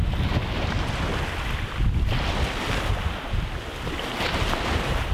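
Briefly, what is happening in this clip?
Wind buffeting the microphone with a heavy, uneven rumble, over small waves washing against a rocky shore.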